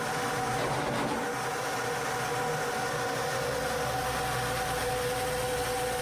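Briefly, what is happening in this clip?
Steady engine drone and airflow rush inside the cockpit of a Su-25 attack jet in low-level flight, with a steady whine over a dense rumble.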